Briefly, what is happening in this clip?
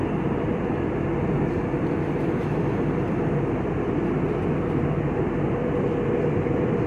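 Airliner cabin noise in flight: a steady, even roar of the jet engines and rushing air, heard from inside the cabin at a window seat.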